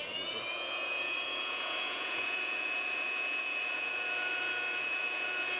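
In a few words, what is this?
oscillating tool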